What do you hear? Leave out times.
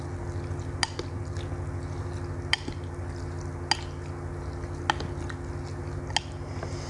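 Wooden chopsticks and a wooden spoon stirring Indomie noodles and bakso meatballs in a ceramic bowl, with soft wet squishing.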